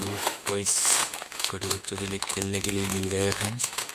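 Crinkling and rustling of a foil-lined plastic snack pouch as it is handled and shaken out, loudest about a second in.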